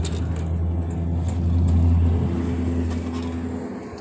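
Low, steady engine drone of a nearby motor vehicle, swelling to its loudest about two seconds in and then fading away, with a few faint clicks.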